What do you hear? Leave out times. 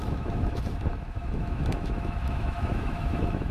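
Steady wind rush over an action camera's microphone and tyre noise from a road bike riding fast on asphalt, with a few short knocks scattered through it.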